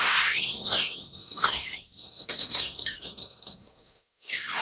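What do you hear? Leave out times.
Plastic food packaging rustling and crinkling as it is handled, with red contents poured from a clear bag into a steel pot.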